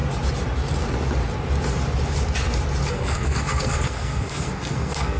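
Chef's knife cutting through a crusty baked cornbread on a wooden cutting board: a quiet, continuous rasping rub with a few faint clicks.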